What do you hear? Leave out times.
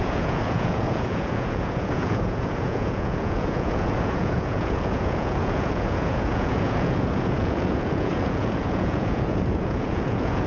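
Steady rush of wind noise over an onboard camera and the rolling rumble of a gravity-powered soapbox cart's wheels on asphalt at speed, with no engine.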